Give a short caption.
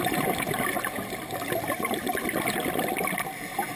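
Scuba diver breathing through a regulator underwater.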